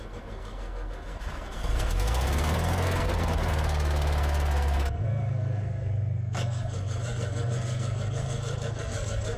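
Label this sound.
car engine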